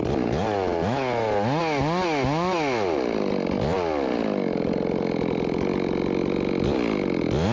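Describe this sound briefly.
Ported G660 chainsaw idling.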